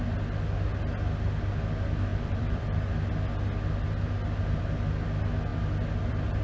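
Bathroom exhaust fan running steadily: a low motor hum under an even rush of air.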